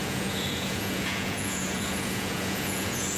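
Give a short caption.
Steady industrial din in an acid pickling shop for wire coils: a constant low machine hum under an even hiss.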